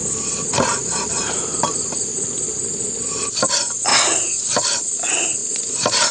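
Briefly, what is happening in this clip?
Steady high-pitched insect trilling, with scattered short clicks and knocks of a knife cutting limes on a wooden board.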